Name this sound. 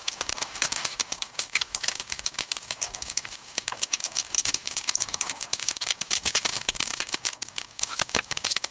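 whittling knife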